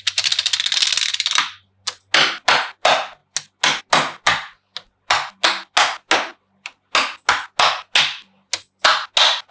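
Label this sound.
magnetic balls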